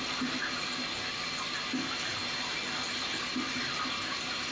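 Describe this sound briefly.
Water running steadily into a bathtub from a shower hose.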